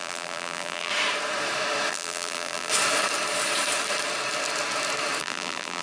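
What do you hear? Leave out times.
Pork offal, pig intestines among it, sizzling on a wire mesh grill over glowing charcoal: a steady hiss.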